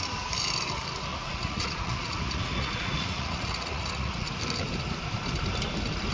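Steady low rumble of riding on a scooter, wind and road noise buffeting a handheld phone's microphone, with faint steady tones above it.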